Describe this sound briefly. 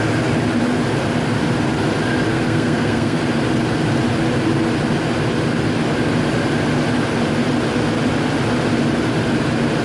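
Ring spinning frames running in a spinning mill: a loud, steady drone of thousands of spindles with an even hum.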